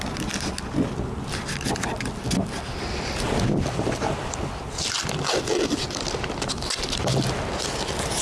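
Blue painter's tape being handled and pressed onto a rifle scope, with a strip pulled off the roll in a burst of ripping, crackling noise about halfway through.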